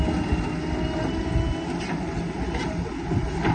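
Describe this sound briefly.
JCB backhoe loader at work: its diesel engine runs steadily under a whine that rises and falls as the hydraulics move the digging arm. Scattered knocks come as the bucket digs earth and dumps it into a tractor trolley.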